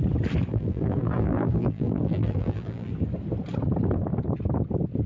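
Strong amihan wind buffeting the microphone in an unsteady low rumble on an open fishing boat.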